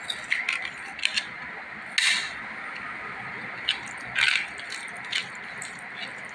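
Crisp appalam (fried papad) crunching in about seven short, irregular crackly bursts, as it is broken and eaten, over a steady background hiss.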